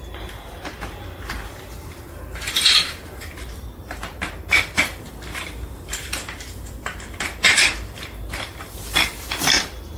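Plastic clicks and knocks as small plastic wheels are handled and pushed into the holes of a plastic baby walker frame. They come singly or in pairs every second or so, with the loudest about two and a half seconds in and about seven seconds in.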